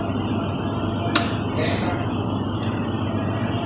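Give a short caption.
Metal cutlery clinking and scraping on a ceramic plate as spring roll filling is spread on the wrapper, with a few sharp clinks.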